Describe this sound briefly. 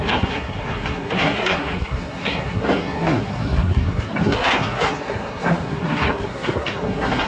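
Heavy excavator working on gravel: a diesel engine runs steadily under repeated irregular metallic clanks and scrapes from the bucket, linkage and steel tracks.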